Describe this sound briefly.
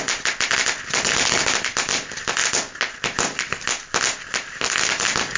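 Three small ground fountains (Glitters youth fireworks) spraying sparks.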